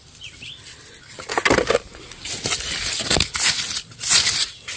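Hands and a tool digging in dry red clay and gravel: scraping and rustling with two sharp knocks, the louder one just under two seconds in and another about a second and a half later.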